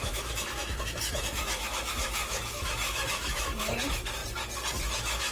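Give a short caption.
A whisk scraping against the bottom of a pot in rapid, steady strokes, working flour into melted butter to cook a roux.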